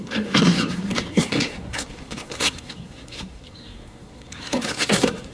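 Scattered light clicks and rustling, with a sharper knock just under half a second in and a quick cluster of clicks near the end.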